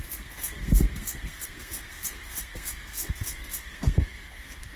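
Brass brush scrubbing carbon fouling off the feed ramp of a Springfield XD9 pistol's steel barrel: short, even rasping strokes, about four a second, that stop about three and a half seconds in. Low knocks from the barrel and tools being handled come about a second in and again near four seconds.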